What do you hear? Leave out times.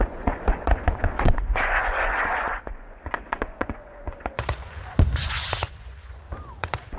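Automatic gunfire in rapid bursts, several runs of fast shots one after another, with single sharp shots between them.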